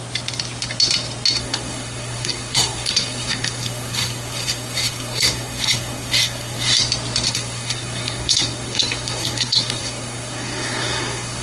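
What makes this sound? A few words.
hand tools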